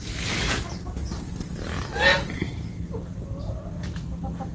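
Chickens clucking faintly, with one louder hen call about two seconds in and a few softer ones after it. A short rush of noise comes near the start.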